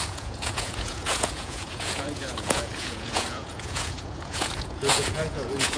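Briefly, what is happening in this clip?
Footsteps crunching and rustling through dry fallen leaves and twigs on a woodland path, an irregular run of crisp crackles as someone walks.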